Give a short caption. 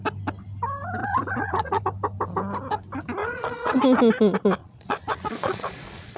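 Hens clucking while feeding, over a run of quick ticks of beaks pecking grain.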